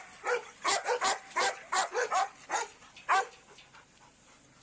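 German Shepherds barking in a rapid run of about ten loud barks, which stop about three and a half seconds in.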